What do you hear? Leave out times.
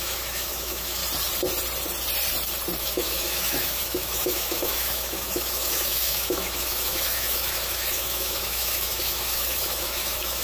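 Mutton in a yogurt gravy sizzling steadily in a nonstick karahi, stirred with a wooden spatula that knocks and scrapes against the pan now and then. The meat is being fried down (bhuna) so that the yogurt's water cooks off and the oil separates.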